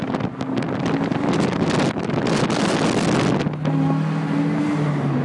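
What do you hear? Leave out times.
Straight-piped Honda S2000 and a turbocharged SR20DET 240SX running hard at freeway speed, their engine notes climbing and falling as they accelerate and change gear. Long spells of loud wind and road rush come in over the engines.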